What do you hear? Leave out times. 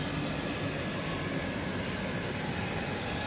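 ETR 425 'Jazz' electric multiple unit (Alstom Coradia Meridian) rolling past, with a continuous rumble of wheels on the rails and several steady whining tones.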